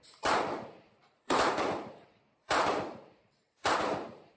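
Four gunshots about a second apart, each a sharp crack followed by a long echoing decay under a covered range's roof. They are fired on the range, not from the AR-15 pistol being held.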